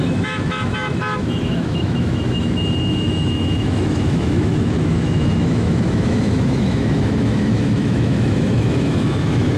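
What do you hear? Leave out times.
A long stream of motorcycles riding past, many engines running together with revs rising and falling.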